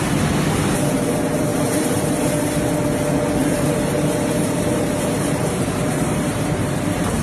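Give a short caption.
Matchstick-splint machinery running in a factory: a loud, steady mechanical noise with a low hum as wooden splints are tumbled and fed through drums and chutes. The noise changes in character several times.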